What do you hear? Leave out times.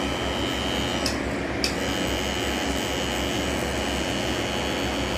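Tattoo machine running with a steady high whine.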